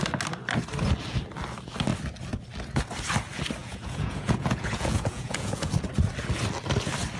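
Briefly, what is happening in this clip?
Handling noise on a phone's microphone: rubbing and rumbling with many irregular knocks and clicks.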